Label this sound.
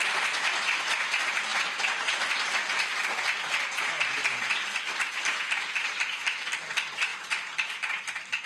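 applause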